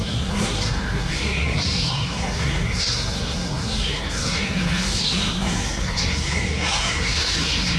Piazza della Pace, Sassoleone BO, Italy - Sassoleone backyard ambience
Backyard ambience in a rainy day, recorded with a Sony PCM-M10
24 April 2019, 16:00